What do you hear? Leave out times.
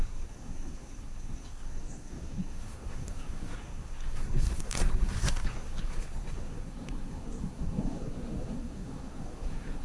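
Footsteps walking over the forest floor.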